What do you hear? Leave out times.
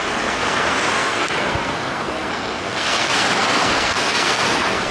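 Small waves breaking and washing up a sandy beach, the surf swelling and fading several times, with wind gusting against the microphone.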